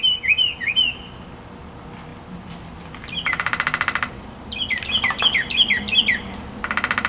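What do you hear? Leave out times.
Northern mockingbird singing: phrase after phrase of quick, repeated high notes, each phrase repeated several times before the bird switches to another, with short pauses between.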